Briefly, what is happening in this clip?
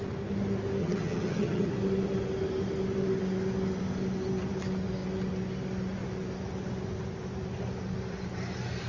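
Steady mechanical motor hum at a constant low pitch.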